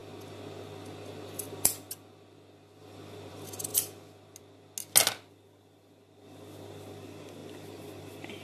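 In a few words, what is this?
sewing machine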